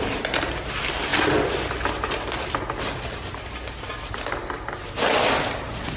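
Rustling and crackling of packaging as parts are unwrapped: white foam wrapping pulled out of a cardboard box, with small knocks and clicks and a louder rustle about five seconds in.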